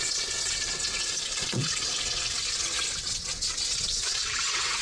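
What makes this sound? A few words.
fuel draining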